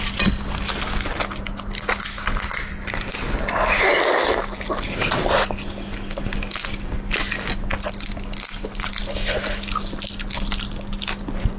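Close, crisp crackling and snapping of whole red shrimp shells being pulled apart by hand, with chewing and mouth sounds. Two longer noisy bursts come about three and a half seconds in and again near the end, over a faint steady low hum.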